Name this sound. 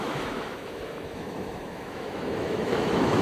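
rushing noise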